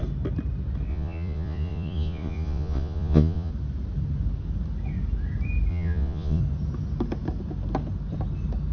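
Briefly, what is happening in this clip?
Scattered plastic clicks and knocks as the clear dust cup and cyclone filter of a Jimmy BX7 Pro vacuum cleaner are handled and twisted together at the lock, over a steady low background hum. Short bird chirps sound faintly now and then.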